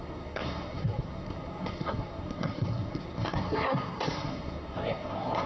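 Badminton rally: a shuttlecock struck back and forth with rackets, about five sharp cracks spaced under a second apart, with a player's short shout of "yeah" about three and a half seconds in.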